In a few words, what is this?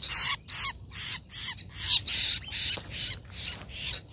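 bird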